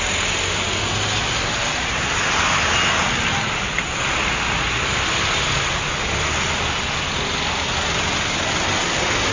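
Steady road traffic noise, with the low hum of vehicle engines running and rising and falling a little.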